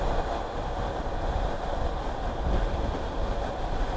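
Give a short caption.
A car driving along a road: steady tyre and engine noise with a constant low rumble that does not rise, fall or break.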